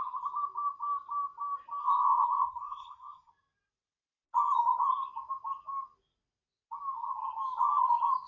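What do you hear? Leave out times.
Zebra dove (perkutut) singing.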